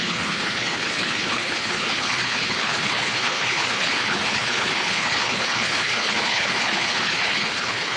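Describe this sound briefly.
HO-scale model freight train's wheels rolling along the track as the cars pass: a steady hiss and rumble.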